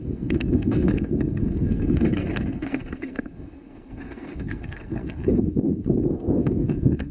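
Mountain bike rattling fast downhill over cobblestones: tyre rumble with a rapid, irregular clatter of knocks from the bike and wind on the microphone. The rattle eases for a second or two in the middle, on smoother concrete, then picks up again.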